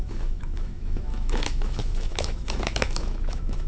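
Gourmet popcorn being chewed with the mouth closed: irregular crisp crunching crackles that come thicker in the second half.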